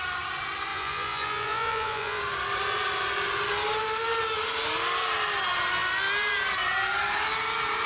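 Four 70 mm electric ducted fans on a 3D-printed drone whining in flight, several pitches wavering up and down together as the throttle shifts. It grows louder about halfway through as the drone comes in low and close.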